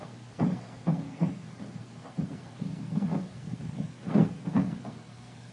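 Aluminium telescoping ladder (Xtend and Climb 780P) being extended upright: a string of light knocks and clicks of metal sections and rungs, the two sharpest coming about four seconds in.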